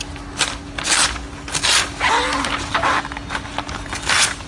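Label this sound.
knife blade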